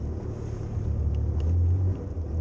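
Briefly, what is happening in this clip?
Steady, loud low rumble of wind and sea water around a jet ski at sea.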